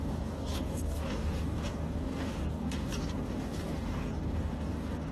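A person chewing a french fry: faint, irregular crunching clicks over a steady low hum.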